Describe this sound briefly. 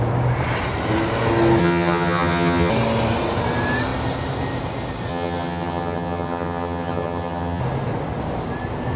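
A small propeller airplane's engine droning as it flies low past.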